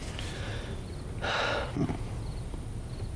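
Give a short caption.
Soft snoring and breathing from a sleeper under the covers.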